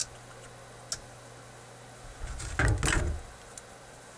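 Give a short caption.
Handling noises from work on a metal tube-radio chassis.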